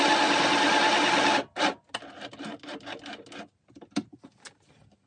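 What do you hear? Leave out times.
Small electric sewing machine stitching a seam in runs.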